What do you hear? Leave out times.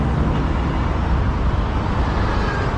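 Busy city street traffic: engines and tyres passing steadily.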